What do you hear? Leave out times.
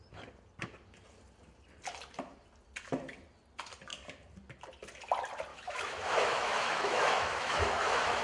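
Wet papermaking fibre beaten with wooden sticks on a stone counter.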